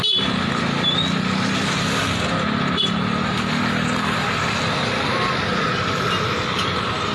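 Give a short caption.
Hydraulic excavator's diesel engine running steadily.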